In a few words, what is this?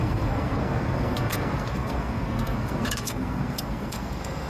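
car ambience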